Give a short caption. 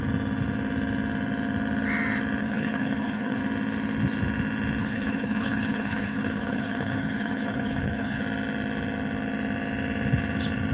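A steady engine-like drone made of several held tones, with a few short, high rising chirps over it.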